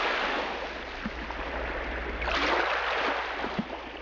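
Sea waves washing, an even wash that swells about two and a half seconds in, over a low steady hum.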